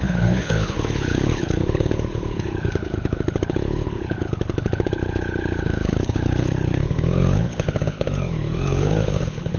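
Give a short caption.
Trials motorcycle engines revving up and down in short blips as riders pick their way over rock ledges.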